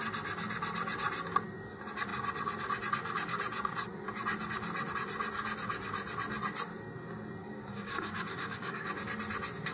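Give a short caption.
Sanding sponge rubbed quickly back and forth on the edge of a laser-cut cardboard ring, taking off the nubs left by the laser cutting.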